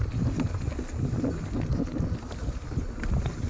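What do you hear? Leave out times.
Mountain bike rolling fast down a rocky dirt singletrack: constant wind buffeting the microphone over the tyres' rumble and the bike's irregular rattles and knocks over rough ground.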